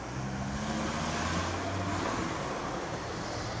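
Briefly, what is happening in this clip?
Road traffic moving off over a railway level crossing as the barriers lift: a vehicle engine running and pulling away, with tyre noise.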